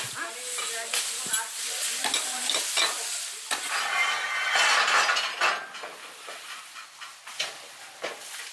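Scattered metallic clicks and knocks of hand tools on light steel rails, with a louder stretch of rough scraping about halfway through.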